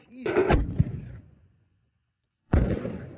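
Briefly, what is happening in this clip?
Camo Blast canister shell fireworks by Raccoon Fireworks going off.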